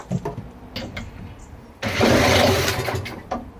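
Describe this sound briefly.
A cordless drill on the flywheel nut spinning over a British Seagull Forty Plus single-cylinder two-stroke outboard to start it.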